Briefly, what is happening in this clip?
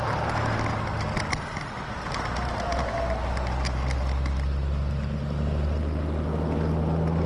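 Wind rumbling across the microphone of a camera on a moving road bike.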